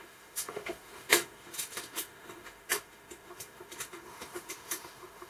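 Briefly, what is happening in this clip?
Short plastic and metal clicks and knocks as a D-cell battery holder is pushed back into a cassette recorder's battery compartment and the hinged metal compartment cover is closed.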